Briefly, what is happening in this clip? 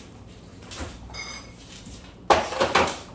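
Kitchen handling noises.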